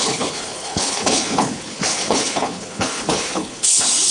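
Class 52 steam locomotive 52 7596 working: a run of sharp, regular knocking beats, about three a second. A loud hiss of steam sets in near the end.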